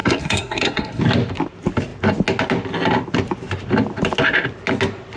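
Adjustable wrench working the nut of a braided water supply line at a chrome angle stop valve: a quick, irregular run of metallic clicks and knocks, the sharpest one at the very start.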